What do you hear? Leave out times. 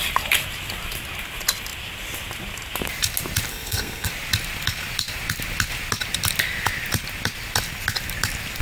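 Stone pestle pounding fresh chillies in a coconut-shell bowl.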